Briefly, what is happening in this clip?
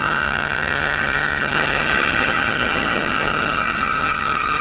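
Race car engine heard from inside the cockpit at racing speed.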